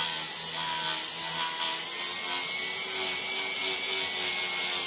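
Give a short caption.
Die grinder running steadily, its red sectioned abrasive buff scrubbing against the aluminum combustion chamber of a cylinder head. This is the final polishing stage, taking the chamber toward a high, near-mirror finish.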